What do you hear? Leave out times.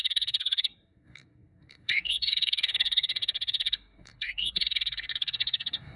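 Canary singing.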